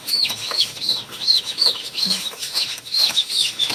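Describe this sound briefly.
A brood of baby chicks peeping continuously, many overlapping high, short peeps, each falling in pitch.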